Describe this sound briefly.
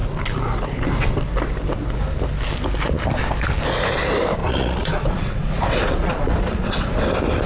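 Close-miked chewing and mouth sounds of a person eating rice and meat by hand, with many irregular sharp wet clicks and smacks.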